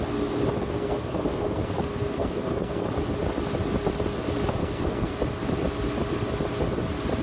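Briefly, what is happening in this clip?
Motorboat running at speed: a steady engine drone under the rush of water and spray along the hull, with wind buffeting the microphone.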